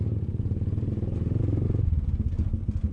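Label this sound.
motor scooter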